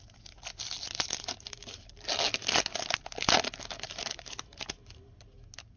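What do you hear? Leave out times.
A foil trading-card pack of 2016-17 Fleer Showcase hockey being torn open.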